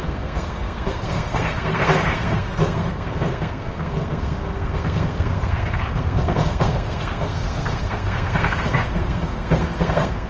The Binckhorst Mapping Project
2 December 2011, 15:37